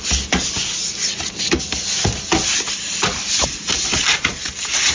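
A dog tearing and scratching at a cardboard box, making irregular sharp rips, crackles and scrapes of cardboard.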